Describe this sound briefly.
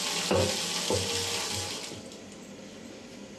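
Kitchen tap running into a sink.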